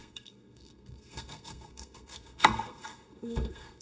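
A kitchen knife sawing through a whole pineapple's tough rind on a wooden cutting board, with faint repeated scraping strokes. There is one sharp knock of the blade against the board a little past halfway.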